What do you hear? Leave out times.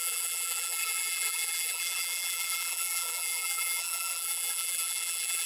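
Dremel rotary tool on a homemade CNC machine.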